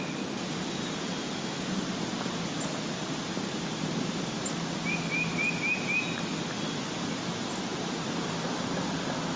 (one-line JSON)
{"title": "Vassar College, Raymond Avenue, Poughkeepsie, NY, USA - Vassar Farm, fresh snow, sunny afternoon, sounds in the woods on a footbridge over a stream", "date": "2015-02-22 13:30:00", "description": "ice falling from limbs, birds, cars nearby", "latitude": "41.67", "longitude": "-73.89", "altitude": "43", "timezone": "America/New_York"}